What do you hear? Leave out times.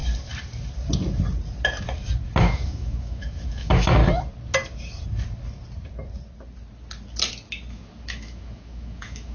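Diced ham and onion sizzling in a stainless saucepan as a wooden spoon stirs them.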